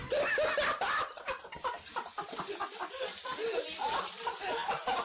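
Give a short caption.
Loud, sputtering coughing from someone choking on a mouthful of dry cinnamon, mixed with laughing and shouting voices.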